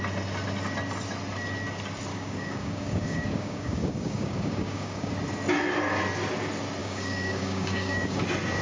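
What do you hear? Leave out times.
Tracked demolition excavator running steadily as its arm pulls at a brick church wall, with brick and masonry clattering and crunching down.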